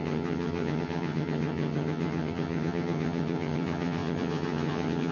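Loud motorcycle engine running steadily, its exhaust giving a fast, rattling beat.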